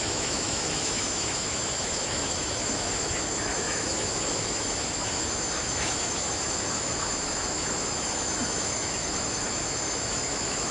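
A faint, steady, high-pitched chorus of insects, unbroken throughout, with one brief low knock near the end.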